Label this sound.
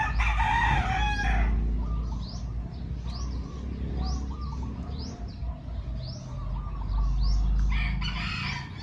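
rooster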